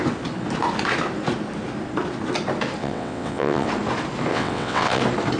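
Cardboard box being opened by hand: flaps lifted and bent back with scraping and rustling. A few sharp knocks and snaps come from the handling, the loudest a little over halfway through.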